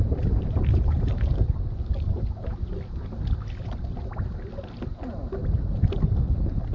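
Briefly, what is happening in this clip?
Wind rumbling on the microphone and water lapping against the hull of a small fishing boat drifting on a lake, with light scattered splashes and taps.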